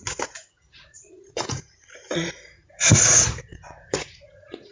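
Light clicks and knocks of a plastic cake container being handled, then about three seconds in a single short, loud, hissy burst.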